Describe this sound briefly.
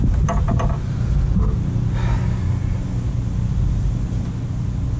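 A steady low mechanical hum.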